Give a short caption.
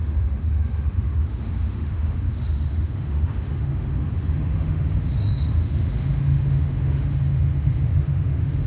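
Busy street traffic: motorbike and car engines passing close by, making a steady low rumble.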